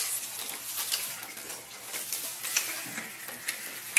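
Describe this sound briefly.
Close-miked eating sounds of people gnawing tender stewed beef rib meat off the bone: wet chewing and lip smacking, with irregular small clicks throughout.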